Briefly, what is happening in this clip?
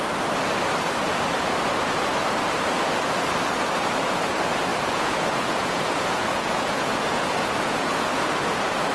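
Spokane Falls in heavy flow: a wide sheet of water pouring over a spillway crest and crashing into churning white water below, making a loud, steady rush.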